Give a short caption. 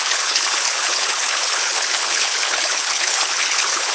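Steady rush of shallow water flowing through a concrete drainage culvert.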